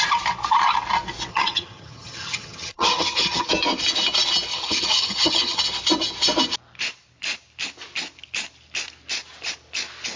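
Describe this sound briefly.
Irregular rubbing and scrubbing strokes of gauge parts being cleaned by hand.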